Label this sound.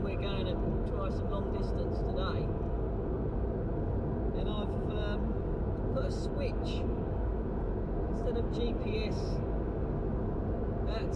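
car interior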